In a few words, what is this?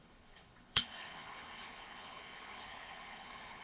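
torch lighter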